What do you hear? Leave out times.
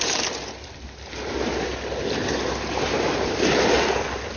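Rumbling buffets and scratchy rubbing on a body-worn camera's microphone, over small waves washing on a pebble beach.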